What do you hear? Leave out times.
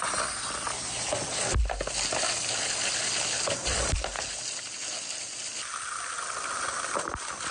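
Water gushing and splashing down metal rain-gutter chutes, with wooden balls rolling in the stream and knocking against the gutters every so often. The water's sound shifts in character a couple of times.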